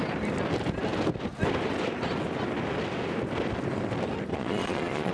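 Wind buffeting the camcorder's microphone, a loud steady rumble, with a brief lull about one and a half seconds in.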